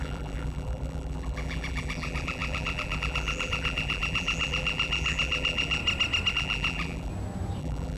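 A woodpecker makes a rapid, evenly spaced series of about ten sharp pulses a second for about five seconds. The series grows louder toward its end and then stops abruptly.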